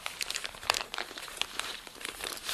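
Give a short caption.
Thin plastic vacuum-pack bag crinkling and rustling as it is handled and emptied.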